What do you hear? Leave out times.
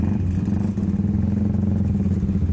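Motorcycle engine running steadily at low speed.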